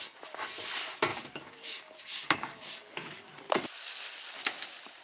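A run of irregular scrapes, crunches and knocks from camping gear being handled, with a few sharp clicks near the end.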